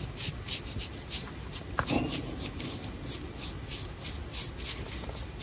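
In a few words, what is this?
paintbrush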